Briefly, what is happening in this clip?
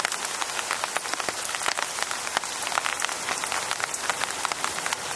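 Steady rain falling, with many separate drops pattering close by.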